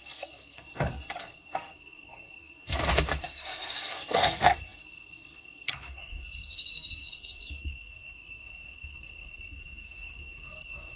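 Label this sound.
handling noise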